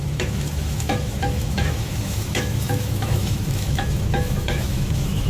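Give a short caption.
Chopped onions and green chillies sizzling as they fry in oil in a nonstick kadai, with scattered sharp clicks and pops over the steady frying noise.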